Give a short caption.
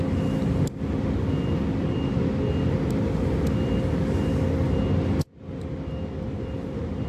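Loud, steady machinery drone with a constant hum, with runs of short, evenly spaced high beeps now and then, like a vehicle's backup alarm.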